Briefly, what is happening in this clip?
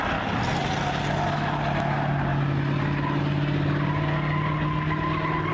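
Race pickup truck's engine running hard at fairly steady revs as it laps the track, with a steady high squeal from the tires through the turns.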